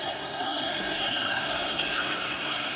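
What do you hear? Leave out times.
A steady low rumble like a vehicle engine running, with night insects shrilling high above it.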